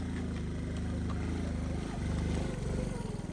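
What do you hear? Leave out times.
Small motorcycle engines running: one idles steadily close by while a Honda C90's single-cylinder four-stroke putters down a stony trail towards it.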